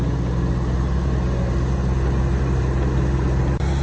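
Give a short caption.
Caterpillar hydraulic excavator's diesel engine running hard under load, pouring black smoke.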